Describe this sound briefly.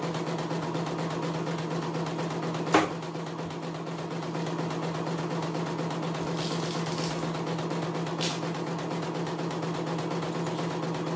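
CNY E900 computerized embroidery machine running steadily, its needle stitching a design into fabric in the hoop.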